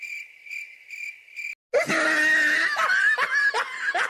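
A thin, high chirping pulses about four times a second, then stops. After a brief gap about halfway in, a girl lets out a loud cough that breaks into quick repeated coughing bursts.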